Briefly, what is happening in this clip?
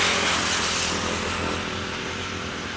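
An engine running steadily with a low hum.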